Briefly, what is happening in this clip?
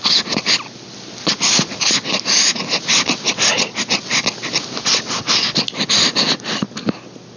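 Newborn baby's mouth and breathing noises, close to the microphone.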